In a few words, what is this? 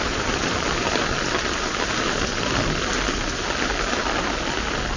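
rain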